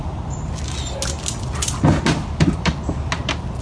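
A large dog landing on a raised dog cot: a run of sharp knocks about two seconds in, the first the loudest, followed by a few lighter clicks of paws and claws.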